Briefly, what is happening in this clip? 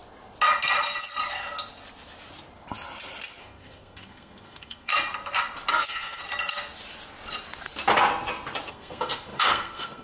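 Loose steel press tooling (bearing races used as spacers, and axle collars) clinking and clanking against each other and the press bed as they are handled. The sound comes in about six short bursts, some of them ringing with a high tone.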